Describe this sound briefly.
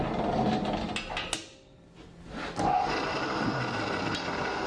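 Saw-sharpening machine running with a steady motor hum, its grinding wheel grinding the teeth of a clamped straight saw blade one by one: a few separate strokes early on.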